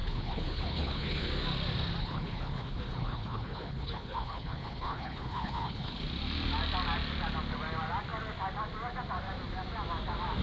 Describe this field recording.
Walking in the streets of the town, Traffic sound, Vendors